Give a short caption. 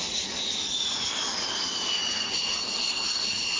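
The X-47B's Pratt & Whitney F100 turbofan running at low power on deck.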